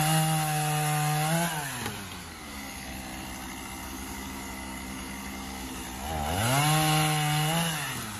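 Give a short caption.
Chainsaw cutting through the limbs of a felled tree.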